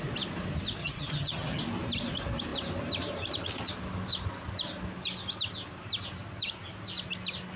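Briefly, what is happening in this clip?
Newly hatched chicken chicks peeping.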